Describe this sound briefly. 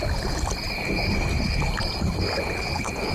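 Kayak paddle strokes and water lapping against the hull as the kayak is paddled against the current, with a low wind rumble on the microphone.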